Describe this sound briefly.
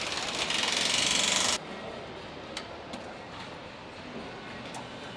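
Assembly-line tool noise.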